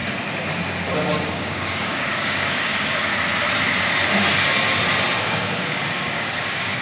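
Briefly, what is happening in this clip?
Steady hiss and bubbling of an aquarium air curtain, air streaming up through the water and breaking at the surface.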